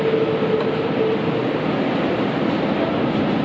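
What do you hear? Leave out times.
Driverless light rail train running: a loud steady rumble and rush of wheels and car.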